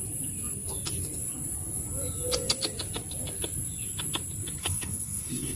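A hand sloshing and groping in a small, shallow pool of muddy water, with a run of small splashes and clicks in the middle.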